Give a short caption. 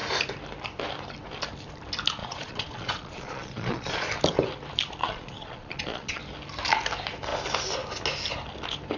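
Eating sounds: fingers tearing cooked chicken and working curry and rice on plates, with chewing and biting, heard as an irregular run of small clicks, smacks and rustles.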